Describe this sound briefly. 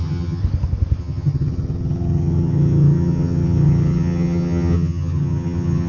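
Direct Bikes Storm 125 motorcycle engine through a Black Widow aftermarket exhaust with its baffle in. It runs at low revs with each exhaust pulse distinct.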